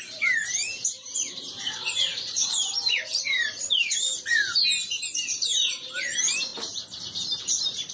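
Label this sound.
songbird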